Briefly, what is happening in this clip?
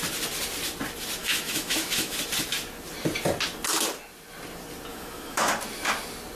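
A piece of chicken being shaken in a lidded plastic tub of seasoned flour.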